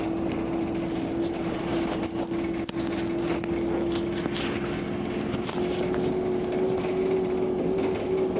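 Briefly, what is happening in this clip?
Heuliez GX 137L city bus heard from inside while driving: steady engine and road noise.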